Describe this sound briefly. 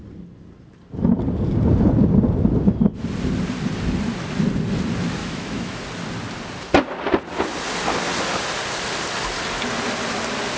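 Thunderstorm.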